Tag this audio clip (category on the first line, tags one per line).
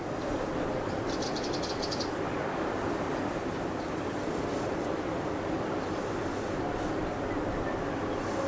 Soundscapes > Nature
ocean
bay
beach
sea